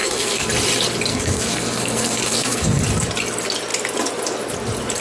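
A mix of distilled water and rubbing alcohol poured from a plastic gallon jug, splashing steadily onto a telescope mirror in a dish strainer in a sink. A low thump comes about three seconds in.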